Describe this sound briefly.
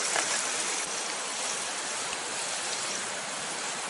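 A wood campfire crackles now and then, with a few sharp pops, over a steady, even hiss.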